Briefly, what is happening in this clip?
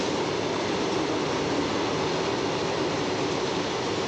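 Freight train wagons rolling steadily past: a continuous rumble and hiss of steel wheels on rail, with no let-up.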